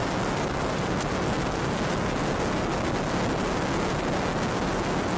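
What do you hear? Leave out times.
Light aircraft in flight: steady engine and propeller drone under loud, constant wind rush on the microphone.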